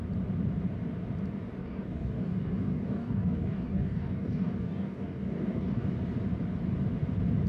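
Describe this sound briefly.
Steady low rumble of wind buffeting an outdoor nest-camera microphone.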